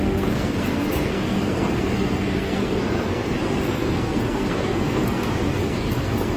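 Steady low mechanical rumble and hum, unchanging throughout.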